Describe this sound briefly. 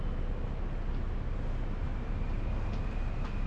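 City street traffic noise.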